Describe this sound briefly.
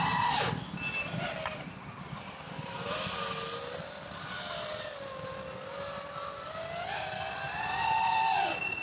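A 5-inch FPV freestyle quadcopter's brushless motors and propellers whining in repeated swells.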